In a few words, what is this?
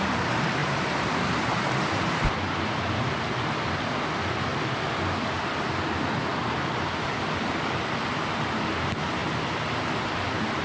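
waterfall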